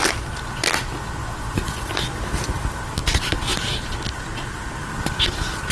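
Handling noise: scattered short rustles and clicks as plastic-sleeved pages in a ring binder are turned and handled, the sharpest about a second in and again near the end.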